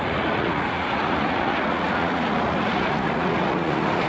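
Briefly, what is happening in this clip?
Boeing 737-800's CFM56-7B turbofan jet engines on final approach.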